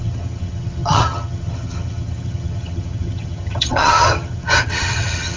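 A man breathing and puffing through cream smeared over his face: a soft breath about half a second in, a louder puff about three and a half seconds in, and a short hiss near the end.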